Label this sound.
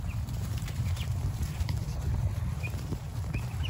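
turkey poult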